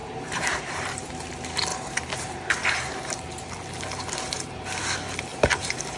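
Hands mixing and squeezing wet masa dough in a plastic bowl: soft squishing and scraping as water is worked in, with one sharp knock about five seconds in.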